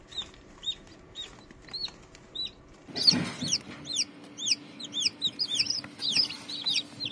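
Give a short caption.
Newly hatched chicks peeping in an egg incubator, each peep a short high note that rises and falls.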